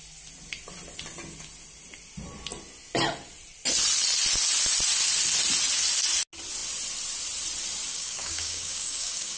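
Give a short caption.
Potato cubes frying in hot oil in a wok. A few scattered taps and crackles come first.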